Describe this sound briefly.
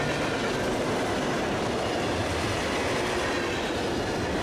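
Mixed freight train's cars rolling steadily past, their steel wheels running on the rails.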